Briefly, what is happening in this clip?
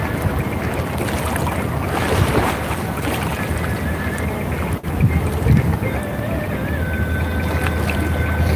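A boat engine running steadily across the harbour, a low even drone, with light wind on the microphone.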